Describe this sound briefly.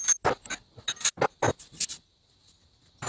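Sped-up workshop handling sounds: a quick, irregular run of sharp clicks and knocks as a wooden spade handle is worked in a bench vise and a metal fork head is fitted onto it.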